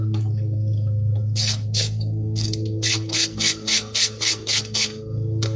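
A ratchet being worked back and forth to undo the coil-pack bolts on a 2002 Dodge Neon 2.0 engine: a run of about a dozen short bursts of ratchet clicking, three or four a second, starting about a second in, then two more near the end, over a steady low hum.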